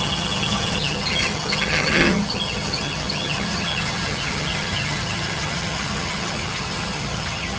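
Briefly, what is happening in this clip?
Diesel V6 engine of a 2008 Sprinter van.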